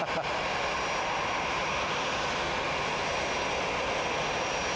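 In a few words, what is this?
jet engine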